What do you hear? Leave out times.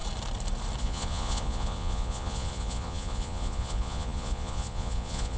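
Stick-welding (SMAW) arc crackling steadily as an electrode burns along a joint on large-diameter steel pipe, with a low steady hum underneath.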